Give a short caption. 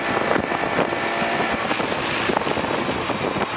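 Lightning electric car driving at speed, heard from its open cockpit.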